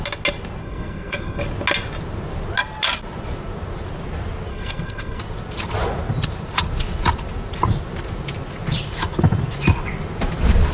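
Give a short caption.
Scattered knocks, clicks and scraping of a hand-held grinding stone crushing a tomato into chutney paste on a flat stone slab.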